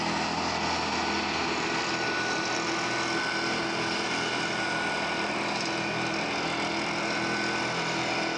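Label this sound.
hedgecutter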